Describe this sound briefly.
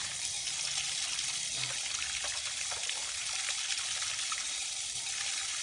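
Water running in a steady stream from an outdoor pipe, splashing onto wet concrete and into a plastic bowl, with hands rinsing eels under it.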